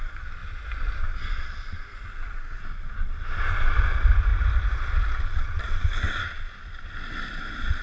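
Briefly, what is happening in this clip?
Wind buffeting an action camera's microphone during a fast ski descent, with skis scraping over packed snow and frequent knocks from bumps in the slope. The loudness rises and falls unevenly.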